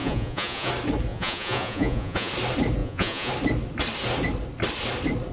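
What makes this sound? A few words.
air brakes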